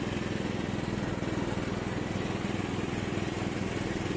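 Ride-on lawn tractor mower's 12.5-horsepower engine running steadily as it mows, with a fast, even engine beat.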